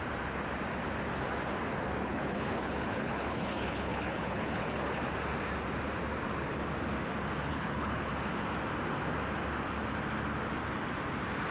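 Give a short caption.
Steady wash of city traffic noise heard from high above the streets, with no distinct events.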